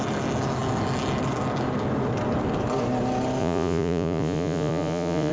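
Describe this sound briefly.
Lamborghini Gallardo's V10 engine heard from inside the cabin, accelerating hard through the gears. Its pitch climbs steadily in each gear and drops back at each upshift, several times over.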